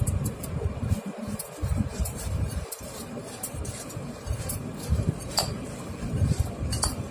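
Metal spoon stirring chanachur into puffed rice in a glass bowl: the dry mix scraping around, with irregular clinks of the spoon against the glass.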